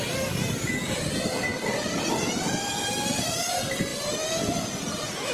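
Several radio-controlled racing motorcycles' motors whining together, their overlapping pitches gliding up and down as the bikes speed up and slow down.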